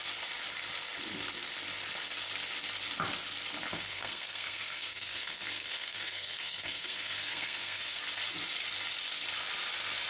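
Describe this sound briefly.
Small marinated fish shallow-frying in oil on an iron tawa: a steady sizzle, with a few sharp clicks of a metal slotted spatula against the pan as the fish are turned.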